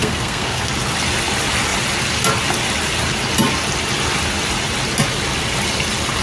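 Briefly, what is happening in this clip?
Breaded chicken pieces deep-frying in a wok full of oil: a steady sizzling crackle.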